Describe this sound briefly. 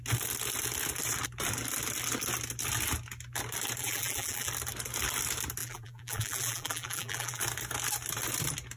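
Plastic bags holding model-kit sprues crinkling and rustling as they are handled and lifted out of a cardboard box.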